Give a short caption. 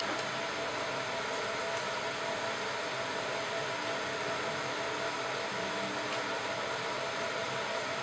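MOPA fiber laser marking machine running a steady, even hum while it engraves lettering into a metal plate, with a few faint clicks.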